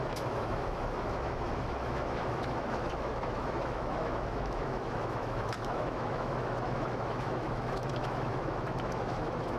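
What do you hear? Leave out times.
A loud, steady roar with a low hum underneath, with a few light clinks of a metal ladle against the steel stock pot and bowl as soup is dished out.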